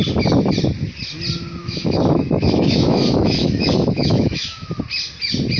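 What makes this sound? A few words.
birds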